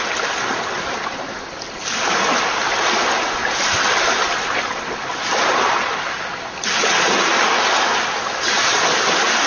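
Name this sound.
ocean waves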